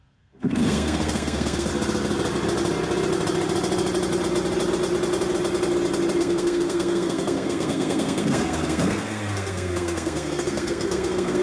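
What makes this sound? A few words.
dirt bike engine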